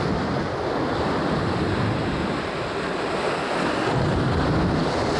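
Lake waves breaking and washing over large rocks on a breakwater, with wind buffeting the microphone. The surf swells louder about four seconds in.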